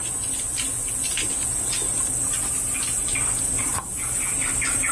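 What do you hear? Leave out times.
Birds calling in the open: first a fast run of short repeated notes.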